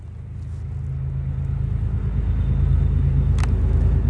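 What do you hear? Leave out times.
Diesel-electric freight locomotives working upgrade at the head of a double-stack train, a deep steady engine drone.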